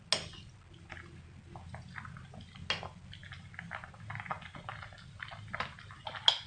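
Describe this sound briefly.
Pot of shrimp and vegetable soup still simmering right after the gas burner is turned off, a continuous light bubbling and popping of the broth. A few sharp clicks break in.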